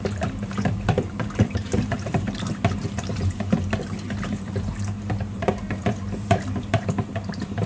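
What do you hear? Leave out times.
A metal spoon stirring a thin sauce in a plastic measuring jug: liquid swishing with many small irregular clinks and scrapes against the jug, over a steady low hum.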